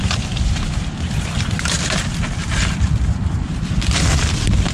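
Dry grass, twigs and leaf litter rustling and crackling as they are gripped and pulled aside by hand, with scattered sharp snaps over a steady low rumble.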